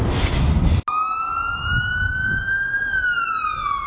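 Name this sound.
siren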